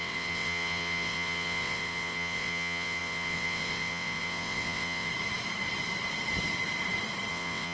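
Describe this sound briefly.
F-16C Block 52 fighters' Pratt & Whitney F100 turbofan engines running at idle: a steady high whine over a constant rush of jet noise.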